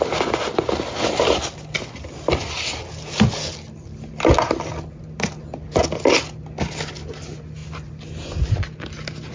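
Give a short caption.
Unboxing: cardboard box flaps opening and a plastic bag and paper leaflet rustling and crinkling as the lamp is unpacked. Stop-start rustling and scraping with a few sharp knocks.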